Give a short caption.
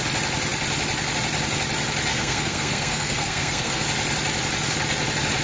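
Large band sawmill running steadily, its vertical blade ripping lengthwise through a big teak log. A constant machine drone with a steady low hum and a hiss of cutting, with no pauses.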